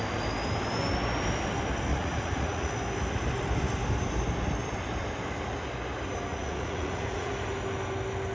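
Hino 7.7-litre inline-six turbo diesel with three turbochargers, running as the tracked rice harvester drives across a field. A high whistle sits over the engine and rises slightly in pitch about half a second in.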